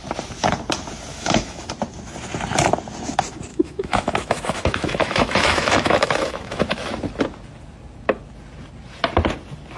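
Brown paper bag crackling and rustling as a cat shifts inside it and pushes at a torn hole in its side. The crackles come thickest through the middle, then thin out to a few single crackles near the end.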